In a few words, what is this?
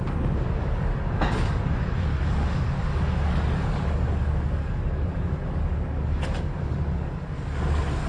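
boat engine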